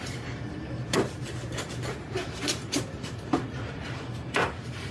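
Pizza wheel cutter slicing through a baked margherita's crust on a wooden board: a handful of short sharp crunches and knocks, the loudest near the end, over a low steady hum.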